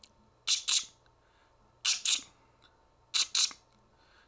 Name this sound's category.
Sound effects > Other mechanisms, engines, machines